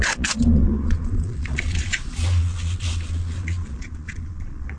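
Clear plastic backing film being peeled off double-sided adhesive tape on a plastic USB hub, with crinkling and a run of small plastic clicks as the hub is handled and set against the bed frame's edge.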